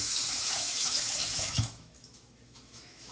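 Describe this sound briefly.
Bathroom sink tap running as hands are rinsed under it.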